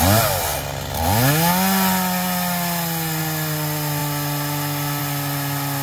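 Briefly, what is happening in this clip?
STIHL MS180 C two-stroke chainsaw idling.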